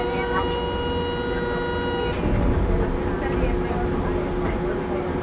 Soundscapes > Urban
Estaciones Refugio y Juarez
Public address system announcing arrival to Refugio and Juárez train stations in Guadalajara, México. This is a long one, as it includes the trip between the two stations and also the ambience sounds of going out to the street.